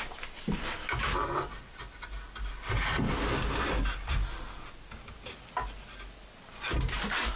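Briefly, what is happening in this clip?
Light knocks, scrapes and rubbing as an old wooden plank is shifted against the fence of a miter saw and measured and marked with a pencil.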